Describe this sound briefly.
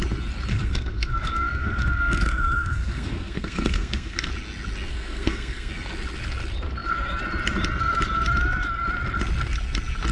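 Mountain bike rolling over a rutted dirt track: a low wind rumble on the handlebar camera's microphone, tyre noise, and frequent rattles and knocks from the bike. A thin, steady whine comes and goes several times.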